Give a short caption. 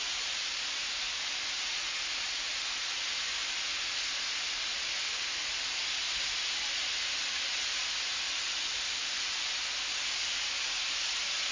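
Steam locomotive venting steam.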